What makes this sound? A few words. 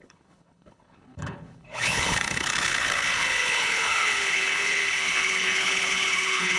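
hammer drill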